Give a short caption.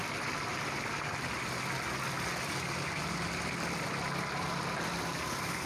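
Fish deep-frying in a large iron karahi of hot oil: loud, steady sizzling and bubbling.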